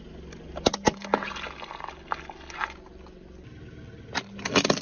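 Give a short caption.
Car tyre rolling slowly over small toys and soft objects on asphalt, crushing them one after another with clusters of sharp cracks, crunches and pops over a low rumble of the tyre and car.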